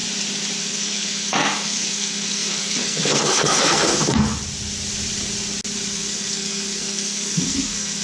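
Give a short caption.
Shrimp and lump crab meat sizzling in a sauté pan with diced peppers and onions, over a steady low hum.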